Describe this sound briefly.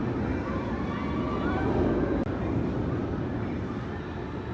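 Bolliger & Mabillard inverted roller coaster train running through its elements, a loud rumble of wheels on steel track that swells and fades in long waves as the train passes, with riders screaming over it.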